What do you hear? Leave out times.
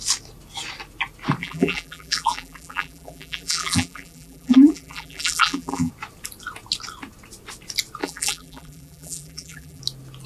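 Close-miked chewing and biting of seasoned watermelon: irregular crunchy bites and wet mouth sounds.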